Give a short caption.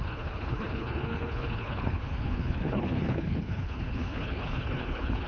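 Wind rushing over the microphone, with the rolling rumble of a 29er Haibike hardtail mountain bike on the move.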